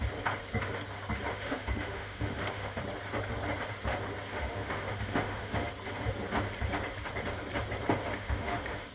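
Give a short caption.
1962 Constructa K4 washing machine tumbling a wet load: water sloshing in the drum over the motor's low, steady hum.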